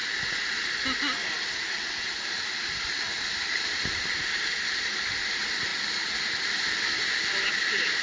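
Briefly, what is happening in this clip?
Man-made waterfall pouring down a concrete wall onto a person and into the pool below.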